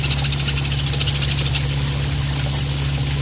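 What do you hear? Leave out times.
Juvenile white-rumped shama singing.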